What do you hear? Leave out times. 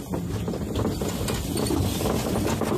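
Footsteps crunching on a stony dirt path, an uneven run of steps and rustles.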